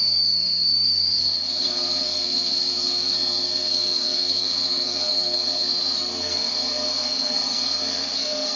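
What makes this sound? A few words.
CNC mill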